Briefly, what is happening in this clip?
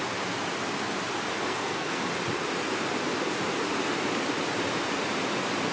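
Mountain stream rushing over rocks in a gorge.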